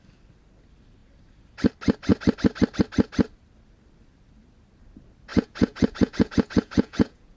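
Airsoft rifle firing two quick strings of about ten shots each, roughly six shots a second, one about one and a half seconds in and the other about five and a half seconds in.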